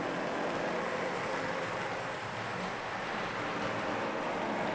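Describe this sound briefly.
H0-scale model train, a locomotive hauling DR double-deck coaches, running along the track.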